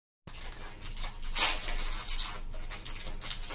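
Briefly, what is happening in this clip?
Foil Pokémon booster pack wrapper crinkling and tearing open in the hands, after a few light clicks of cards being handled.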